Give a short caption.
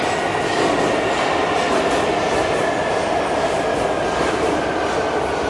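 Tehran Metro train running: a steady rumble and rush of wheels on rail with a faint high whine.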